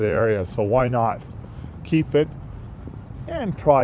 Through telling and sharing stories about the East Village, the project gives space to experiences and histories that are not adequately recognized.
AB, Canada, 1 March 2012